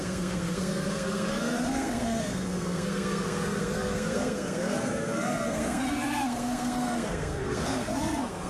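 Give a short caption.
FPV quadcopter's electric motors and propellers whining, the pitch swooping up and down over and over as the throttle changes, over a steady rush of air.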